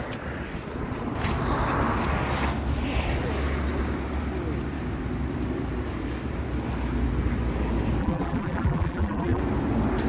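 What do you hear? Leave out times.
Steady rumble of road traffic.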